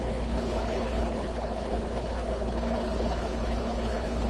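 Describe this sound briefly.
Steady mechanical hum with an even hiss, unchanging throughout.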